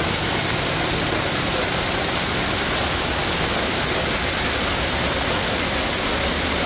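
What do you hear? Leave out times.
Cucumber Falls, a woodland waterfall, pouring onto rocks and a plunge pool, heard from right beside the falling water as a loud, steady rush.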